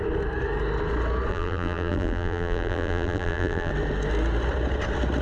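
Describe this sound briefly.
Onboard sound of a 1/10-scale electric RC rally car, recorded by a GoPro mounted on the car: wind rushing over the microphone and tyres rumbling on asphalt, with the brushless motor's whine rising and falling as the car speeds up and slows.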